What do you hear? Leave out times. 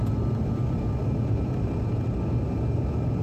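Steady low rumble heard in the cabin of a CRJ-900 regional jet rolling out after landing and turning off the runway, from its rear-mounted turbofan engines, with a faint high whine.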